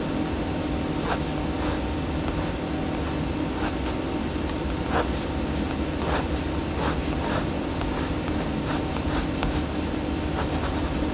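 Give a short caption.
Pencil scratching across sketchbook paper in many short, quick strokes.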